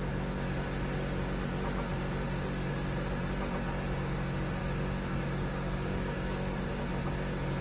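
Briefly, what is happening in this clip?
A boat's engine running steadily at idle, a low, even drone that neither rises nor falls.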